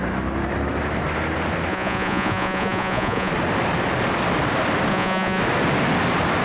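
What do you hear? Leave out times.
Honda Magna motorcycle's V4 engine running at road speed, heard under heavy wind rush on the microphone.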